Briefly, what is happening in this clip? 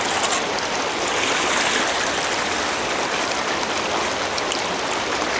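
Creek water running steadily.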